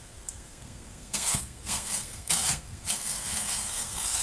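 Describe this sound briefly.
Roasted sesame seeds rustling in a bowl as hands press and turn a wet dough ring in them.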